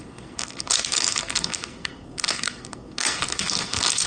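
Trading cards and a foil card-pack wrapper being handled: crinkling and rustling, with a louder burst about a second in and another just past three seconds.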